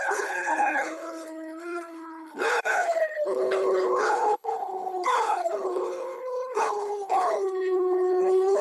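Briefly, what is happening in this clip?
Basset hounds howling together: long, wavering howls that overlap and rise and fall.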